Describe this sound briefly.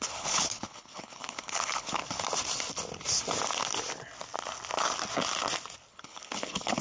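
Yellow kraft padded mailers and green paper packing tape handled and torn open by hand. A few scattered rustles and snaps come first.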